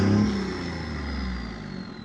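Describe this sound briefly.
1999 24-valve Cummins 5.9 diesel with a Fleece Cheetah turbo and 4-inch straight pipe, free-revving at idle. The turbo's loud whistle climbs and falls with each rev over the diesel exhaust. A slow rev.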